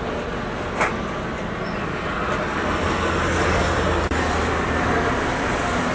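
Steady background noise of a street food stall, a low hum under an even traffic-like rumble, with a single sharp click about half a second in.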